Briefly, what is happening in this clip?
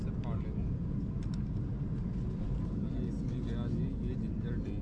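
Steady low running rumble of a Vande Bharat Express electric trainset, heard from inside the coach.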